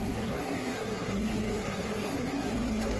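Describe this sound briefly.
Porsche 992 GT3's flat-six engine starting and running at a steady idle inside an enclosed car trailer, exhaust vapour showing it is a cold start.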